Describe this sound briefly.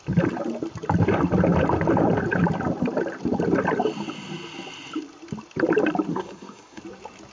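Scuba regulator breathing heard underwater.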